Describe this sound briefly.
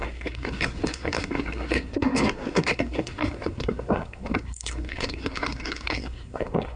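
Close-miked chewing and mouth sounds of someone eating soft bread, with many small wet clicks.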